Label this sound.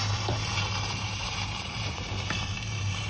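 hiss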